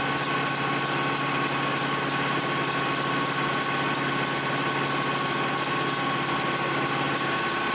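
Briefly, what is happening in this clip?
Capstan lathe running in gear at about 1000 RPM, a steady whine over a machine hum.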